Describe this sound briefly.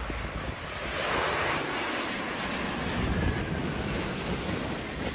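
Jet airliner on final approach passing close by to land.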